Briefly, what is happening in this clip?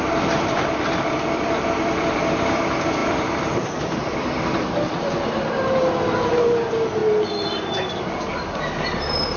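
Alexander Dennis Enviro400 double-decker bus driving, heard from inside on the lower deck: a steady whine from the drivetrain over engine and road noise.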